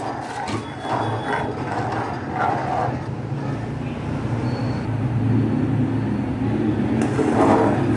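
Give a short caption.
Metal ladle stirring roasted semolina into boiling sugar syrup in an aluminium pan.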